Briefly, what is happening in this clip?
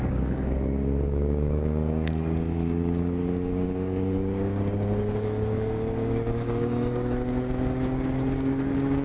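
Motorcycle engine under way, heard from the bike itself, with heavy wind buffeting on the microphone.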